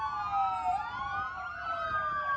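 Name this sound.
siren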